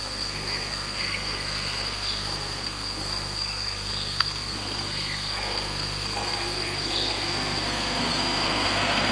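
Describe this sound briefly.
Crickets chirping in a steady, evenly pulsing high trill over a low, steady hum.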